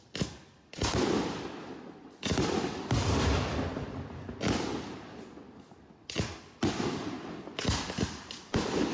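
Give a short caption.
Daytime fireworks display: aerial shells bursting overhead in rapid, irregular succession, each sharp bang trailing off in a rolling echo. The bangs come in clusters with a few short lulls between them, and the shells leave puffs of coloured smoke.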